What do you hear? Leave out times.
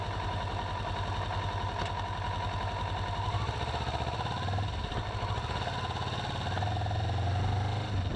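Steady driving noise inside a car: the engine running and tyres on a wet road, with the engine note shifting up and down now and then.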